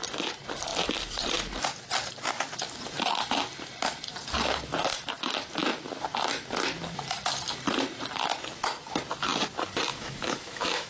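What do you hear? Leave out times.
Close-up bites into dry, powdery, crumbly blocks shaped like cookies, the mouthful crackling and crunching.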